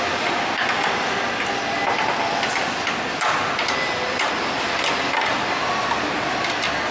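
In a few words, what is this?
hand tools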